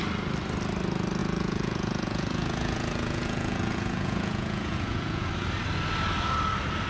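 A small engine running steadily close by.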